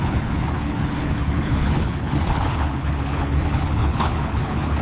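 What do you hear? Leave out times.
Cabin sound of a 2002 Gillig Advantage transit bus under way: its Cummins ISC inline-six diesel engine and Voith automatic transmission running, the engine note shifting as the bus changes speed.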